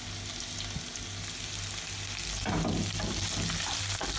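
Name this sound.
frying oil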